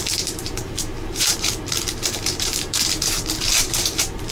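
Foil trading-card pack wrapper crinkling and cards being handled: scattered soft rustles and crackles, with the sharpest crackles about one and a half seconds in and again near the end.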